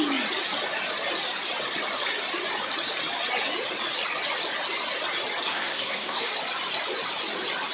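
Waterfall cascading down steep wet rocks: a steady rush of water.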